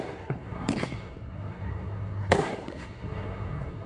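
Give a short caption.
A 16-shot consumer 500 gram fireworks cake (Pyro Planet Diamond Sky) firing shot after shot.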